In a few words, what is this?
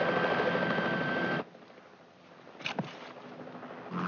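helicopter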